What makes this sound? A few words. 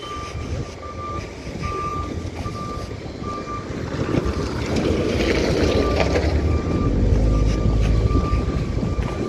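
reversing alarm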